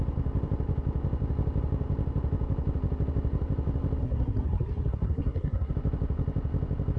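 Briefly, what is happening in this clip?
Honda CBR125R's single-cylinder four-stroke engine running at steady revs while the motorcycle cruises, with a heavy low rumble under it.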